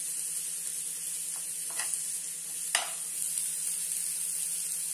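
Chopped onions and ginger-garlic paste sizzling steadily in oil in a nonstick frying pan, frying until the paste loses its raw smell. A metal slotted spoon knocks against the pan a few times in the first three seconds, loudest about three seconds in.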